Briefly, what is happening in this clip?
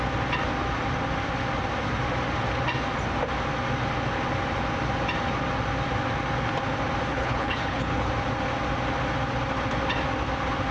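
Putzmeister trailer concrete pump running steadily under load, its engine droning.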